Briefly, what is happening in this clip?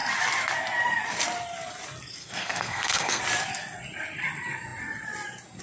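Roosters crowing again and again, their drawn-out calls overlapping, with small groups of short high peeps now and then.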